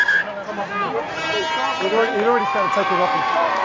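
A referee's whistle blown in a short, broken blast at the very start, signalling the penalty, followed by field-level voices of players and crowd.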